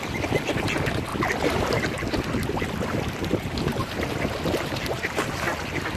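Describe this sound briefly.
Waterfowl calling in repeated runs of short, quick notes over a steady background hiss.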